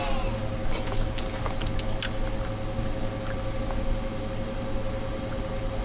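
A boat's motor running steadily, a low hum under a constant whine, with a few sharp clicks in the first couple of seconds.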